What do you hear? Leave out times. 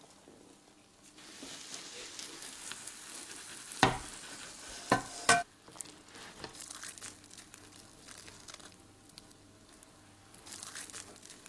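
Kitchen prep sounds: a whole garlic bulb being broken apart by hand, its papery skin crackling.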